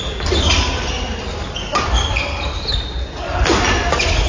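Badminton rally: sharp racket strikes on the shuttlecock, about two seconds and three and a half seconds in, with shoes squeaking on the wooden court floor and a steady low hum of the hall.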